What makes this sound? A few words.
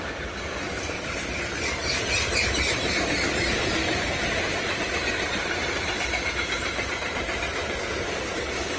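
freight train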